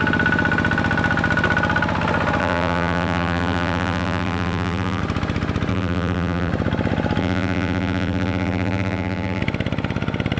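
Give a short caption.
Kubota ZT single-cylinder diesel engines of two-wheel walking tractors running under load as they drag cage wheels and a leveling board through paddy mud, a steady knocking engine note.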